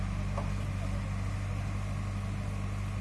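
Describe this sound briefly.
JCB backhoe loader's diesel engine running steadily with a low hum.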